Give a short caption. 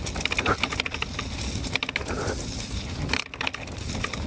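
Mountain-bike tyres crunching over a rough gravel and dirt track, with steady irregular clicks and rattles from the bike's front and rear mudguards shaking on the bumps.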